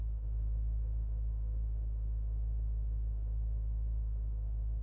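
C5 Corvette Z06's LS6 V8 idling steadily, a loud, even low rumble.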